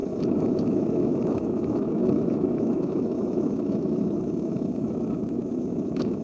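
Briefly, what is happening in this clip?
Steady rushing wind and road noise of a moving bicycle, picked up by a camera mounted on the bike, with a few faint ticks.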